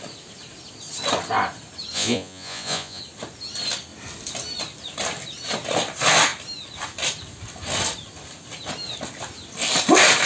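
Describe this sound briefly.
Scuffling of a hand-to-hand drill: flip-flop steps slapping and scraping on a concrete floor, with clothing rustle, as a string of short, sharp, irregular sounds.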